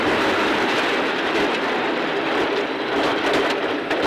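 Inside a Millington-engined Ford Escort Mk2 rally car off the throttle: the engine note drops away at the start, leaving loud tyre and road noise with a rattle of gravel against the car. The level eases slightly as the car slows for a junction.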